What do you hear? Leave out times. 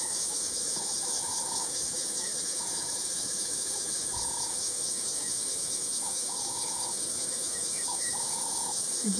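Steady, high-pitched chorus of insects trilling in dry grass, faintly pulsing.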